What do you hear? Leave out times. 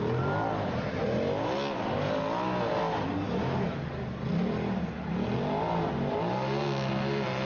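UTV engine working hard on a steep hill climb, its revs rising and falling rapidly over and over as the throttle is worked and the tyres scrabble for grip.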